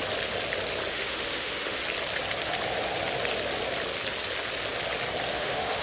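Steady rain: a rushing wash that slowly swells and eases, with scattered single drops ticking over it.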